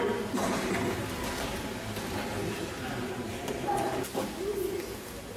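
Indistinct voices of several people talking, with one sharp smack a little under half a second in that is the loudest sound.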